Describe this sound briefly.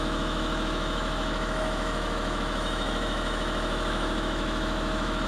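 Kioti CK4020 compact tractor's diesel engine running at a steady, even speed while the tractor creeps forward with its pallet forks.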